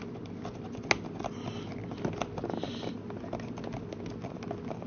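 Screwdriver turning a small screw into a multimeter's plastic back case, with faint scattered clicks and one sharper click about a second in.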